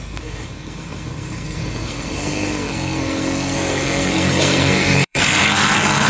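An engine running with a steady low hum that grows gradually louder. It cuts out for an instant about four and a half seconds in, then comes back louder with more hiss.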